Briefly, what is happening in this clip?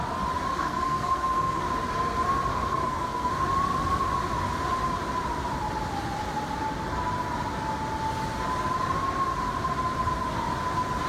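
Hurricane wind whistling through gaps around the building's windows and doors: one high whistle that wavers slightly in pitch over a steady rushing roar.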